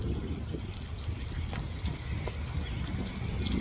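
Steady low rumble of riding by bicycle on a paved trail: wind on the handheld phone's microphone and tyres rolling on asphalt, with a few faint clicks.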